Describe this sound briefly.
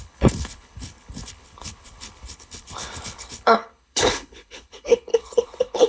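Bedding rustling and scratching under a duvet as a foot rubs against someone's leg, in quick scratchy strokes, played at double speed.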